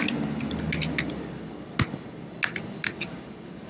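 Keystrokes on a computer keyboard as an email address is typed: a string of irregular, separate key clicks that grow sparser in the second half.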